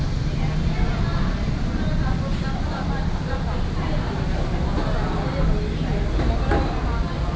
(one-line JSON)
{"title": "東勇黃昏市場, Bade Dist., Taoyuan City - dusk market", "date": "2017-08-01 17:58:00", "description": "dusk market, Cicada sound, Traffic sound", "latitude": "24.96", "longitude": "121.31", "altitude": "118", "timezone": "Asia/Taipei"}